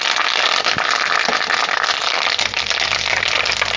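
Fresh curry leaves sizzling and crackling in hot frying oil as they are dropped into the pan, a dense run of fine spitting pops.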